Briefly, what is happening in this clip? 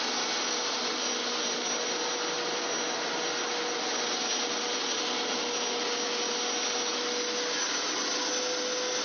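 Hoover PowerScrub XL Pet carpet cleaner running over carpet, its suction motor a loud, steady whine.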